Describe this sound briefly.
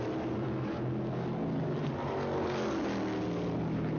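Supermodified race cars' V8 engines running hard at racing speed, their pitch rising and falling as cars pass close by again and again.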